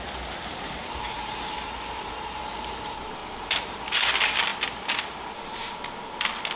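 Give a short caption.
Ground beef and onion sizzling in a cast-iron pot while stirred with a spatula.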